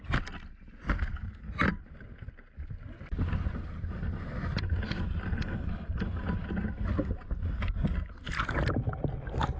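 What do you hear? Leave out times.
Seawater surging and sloshing around a camera held just at and below the surface, heard as a heavy low rumble of moving water. Frequent sharp clicks and knocks run through it.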